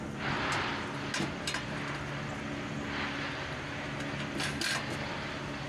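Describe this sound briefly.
Metal belt cover of a Scag V-Ride II mower being fitted back into place by hand.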